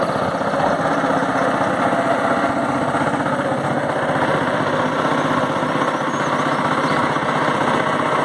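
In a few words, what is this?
boat motor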